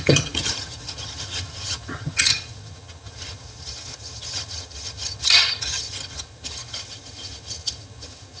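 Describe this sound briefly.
A screwdriver working a blue shop rag into the bore of a 1978 Yamaha XS1100 rear master cylinder to clean out rusty crud: scattered scrapes, rag rustles and small clicks.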